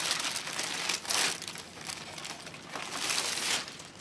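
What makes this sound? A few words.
plastic bag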